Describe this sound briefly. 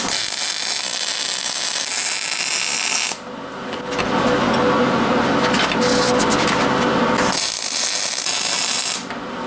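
Steel fabrication at a vise.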